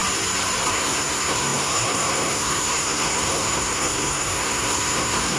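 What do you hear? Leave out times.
Large band sawmill cutting lengthwise through a log as the carriage feeds it past the blade. A steady, high-pitched whine over a constant rushing noise, with no let-up.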